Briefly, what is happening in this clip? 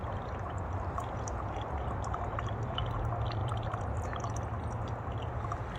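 Hot coffee trickling through a pour-over dripper into a mug, a faint steady pouring sound, with small scattered clicks and taps of the camp gear being handled.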